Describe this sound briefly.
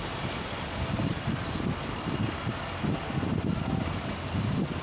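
Steady outdoor city ambience: an even hum of distant traffic.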